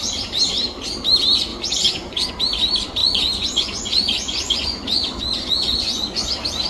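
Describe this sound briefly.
Woodland songbirds chirping.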